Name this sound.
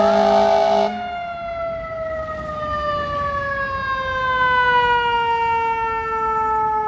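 fire engine siren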